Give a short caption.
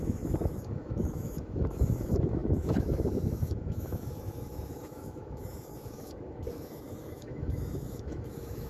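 Viper Pro X battery-powered airbrush spraying primer: a steady hiss of air and paint, broken by many brief gaps.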